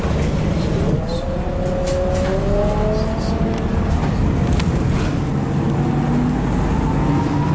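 Inside a bus as it drives: steady engine and road rumble, with a whine that rises in pitch from about half a second in as the bus accelerates, and a few light rattles.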